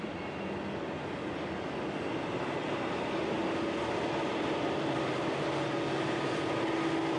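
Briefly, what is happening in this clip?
Loaded double-stack intermodal well cars rolling past with a steady rumble and clickety-clack of wheels on rail.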